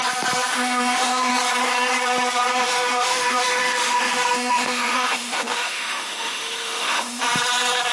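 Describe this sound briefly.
Pressure washer running, its wand spraying a jet of water onto a bare cast-iron Chrysler 340 engine block to rinse off the alkaline degreaser, over a steady pump hum.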